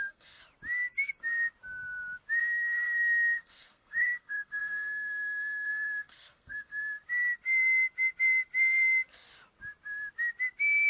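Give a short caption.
A person whistling a tune with the lips, close into a wired earphone microphone.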